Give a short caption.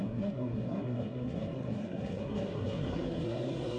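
Hot rod semi truck's diesel engine running at full power, pulling the sled down a dirt track.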